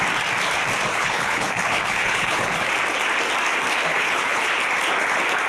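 Live audience applauding steadily, a dense patter of many hands clapping at once.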